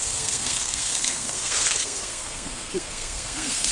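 Skis sliding and scraping on packed snow, a hiss that swells twice as the skis turn and carve. Faint distant voices are heard underneath.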